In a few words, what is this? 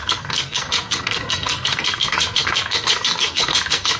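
hydraulic press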